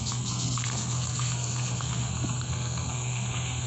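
Light trickling and splashing of water stirred by the propeller of a small homemade DC-motor boat, with scattered small ticks over a steady low hum.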